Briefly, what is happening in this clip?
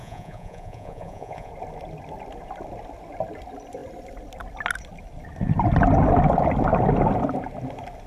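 Scuba regulator exhaust bubbles heard underwater.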